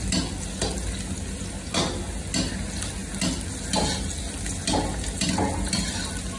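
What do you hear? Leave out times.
Sliced onions frying in oil in a large black karahi, sizzling steadily while being browned.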